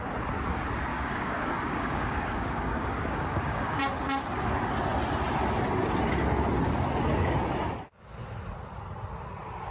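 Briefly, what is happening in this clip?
Lorries driving past on a busy road.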